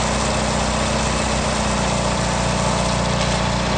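Gas-engine pressure washer running steadily with a constant hum, its water spray hissing across a freshly milled rosewood board to wash off the sawdust.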